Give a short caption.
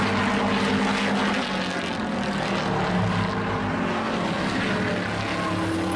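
Engines of several hobby-class pickup race trucks running hard in a pack on the track, a loud steady drone of overlapping engine notes that rise and fall slightly.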